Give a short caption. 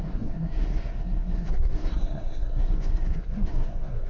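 Autosan M12LF city bus's CNG engine running as heard from the driver's cab.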